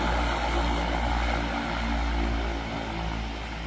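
Cessna Caravan floatplane's turboprop engine and propeller running steadily as it taxis on the water, a loud even drone that eases slightly near the end as the plane moves away.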